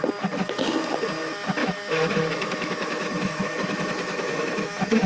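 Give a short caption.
Home-built Ultimaker 3D printer printing, its stepper motors sounding in steady tones that shift pitch as the head changes moves. Scattered clicks run throughout.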